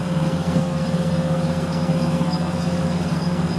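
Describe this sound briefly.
A farm machine's engine running steadily at a distance, a low even hum.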